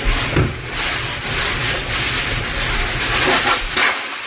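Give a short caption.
Kitchen handling noises.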